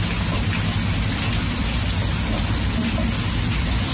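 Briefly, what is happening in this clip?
Heavy rain falling steadily onto open water and grass: an even hiss with scattered drop ticks, over a low steady rumble.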